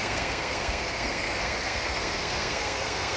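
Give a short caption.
Shallow stream running steadily over a stony bed: a continuous rush of water.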